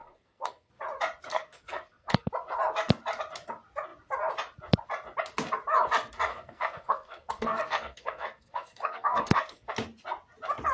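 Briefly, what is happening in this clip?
Chukar partridge calling.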